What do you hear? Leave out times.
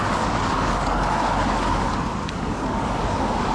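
A motor vehicle passes by on the road.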